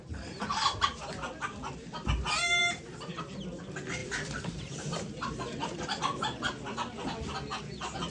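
Chickens clucking and squawking, with a thump and one short squawk about two seconds in.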